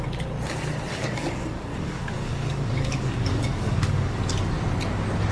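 Chopsticks and a metal spoon clicking against porcelain bowls during a meal: scattered light clicks over a low steady hum.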